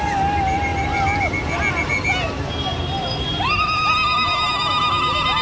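Women in a crowd ululating, long high wavering cries held for a second or two at a time, the loudest starting a little past halfway, over the low steady rumble of many motorcycle engines.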